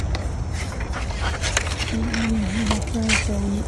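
A person's voice murmuring in a few short pitched phrases in the second half, over a low rumble and scattered light clicks.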